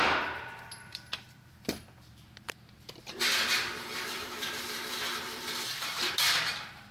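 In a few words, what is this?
pistol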